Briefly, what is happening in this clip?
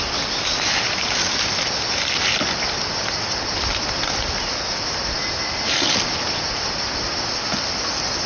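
Steady high-pitched drone of insects.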